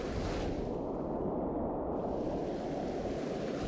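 Whitewater rapids rushing loudly around a kayak, with wind buffeting the microphone. The higher hiss dulls for a moment about one and a half seconds in.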